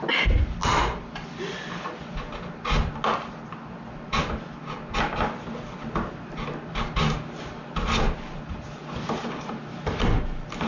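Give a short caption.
Sheathed electrical cable being handled and worked into a plastic wall electrical box: irregular clicks, taps and knocks.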